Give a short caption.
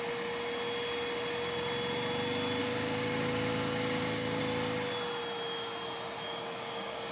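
Vacuum cleaner running with a steady whine and hiss, its suction driving a Lego inline two-cylinder overhead-valve vacuum engine.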